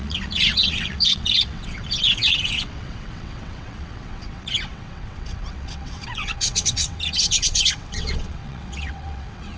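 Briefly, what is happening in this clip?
Caged pet birds chirping and squawking in quick clusters of short, high calls, over a steady low hum.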